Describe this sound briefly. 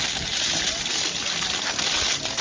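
Aluminium foil crinkling and rustling as hands fold and press it tightly around a half chicken, in uneven spells of crackly rustle.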